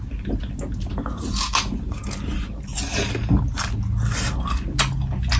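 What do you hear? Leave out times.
Two people chewing banana close to the microphone: soft, wet mouth noises with many small clicks and smacks.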